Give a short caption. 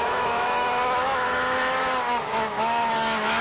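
Peugeot rally car's engine running hard at high revs through a gravel corner, its pitch rising and falling with two brief dips as the throttle comes off and goes back on.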